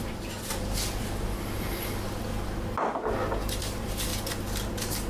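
Kitchenware clinking and knocking, with one loud metal clank about two and a half seconds in as the wok is set down on the cooktop.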